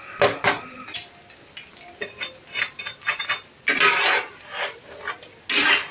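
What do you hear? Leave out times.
Slotted spatula scraping and knocking against a non-stick frying pan as a stuffed flatbread is pressed and turned in it, over a faint sizzle of the bread frying.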